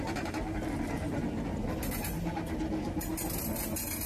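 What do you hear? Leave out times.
Steam saddle-tank locomotive (1943 Robert Stephenson & Hawthorns, NCB No. 49).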